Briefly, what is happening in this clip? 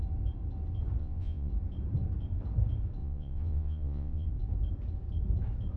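Electric commuter train running along the track, heard from inside the driver's cab: a steady low rumble with occasional knocks of the wheels over rail joints.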